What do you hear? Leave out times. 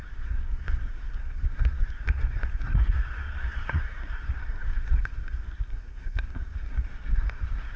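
Low rumbling noise of wind buffeting the microphone, broken by frequent knocks and jolts.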